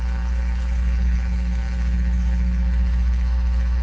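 Steady electrical mains hum, buzzy with many evenly spaced overtones and strongest at the bottom.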